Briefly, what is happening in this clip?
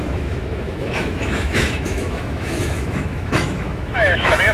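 Covered hopper cars rolling slowly past, with steel wheels on rail giving a steady low rumble and scattered clicks and knocks.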